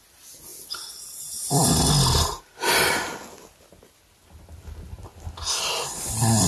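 A man snoring in deep sleep, picked up by a phone inside a truck cab: two loud snores, about one and a half seconds in and near the end, each falling in pitch, with a breathy exhale after the first.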